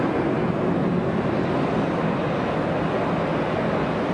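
Jet engines of a four-engined airliner climbing out after takeoff: a steady, even rush of engine noise with no change in level.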